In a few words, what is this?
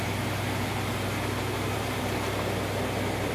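hum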